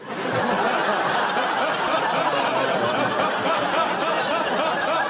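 Studio audience laughing: many voices together, building up quickly at the start and then carrying on steadily.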